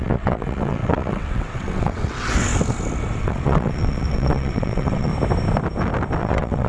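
Wind buffeting the microphone on a moving motorcycle, with engine and road noise underneath. A brief hiss swells about two seconds in.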